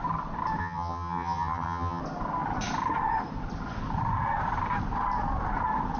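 A distant flock of sandhill cranes calling, many overlapping calls repeating without a break. A brief sharp sound comes about two and a half seconds in.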